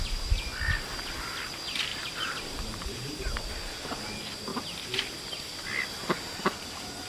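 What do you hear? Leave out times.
Farmyard ambience: a steady high insect drone, with scattered short calls from chickens and birds.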